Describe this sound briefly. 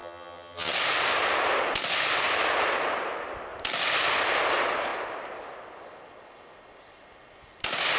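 SIG 556 SWAT Patrol 5.56 mm rifle fired seven single shots at an uneven pace.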